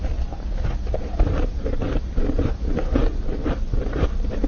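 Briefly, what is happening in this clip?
Shaved ice and powdery frozen ice being bitten and chewed: a dense run of crisp, crackling crunches.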